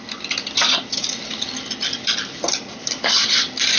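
Scissors snipping through a folded sheet of paper, several short cuts at uneven intervals.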